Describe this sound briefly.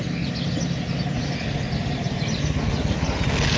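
Road vehicles passing by one after another.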